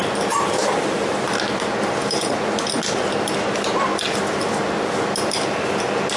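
Small metal engine parts being handled: scattered light clicks and clinks at irregular times over a steady low hum.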